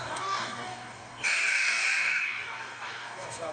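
Basketball scoreboard horn sounding once about a second in, a harsh buzz lasting about a second that trails off in the gym, over scattered voices.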